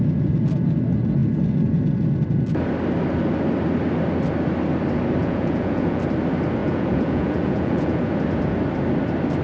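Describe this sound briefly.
Jet airliner taking off, heard from inside the cabin: a loud, steady deep rumble of the engines and airframe as the plane leaves the runway and climbs.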